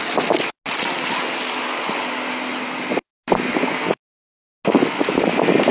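Outdoor waterfront ambience and wind noise on a phone microphone, with scattered handling clicks. The sound cuts out abruptly to dead silence three times, dropouts in the recording, the longest for over half a second about four seconds in.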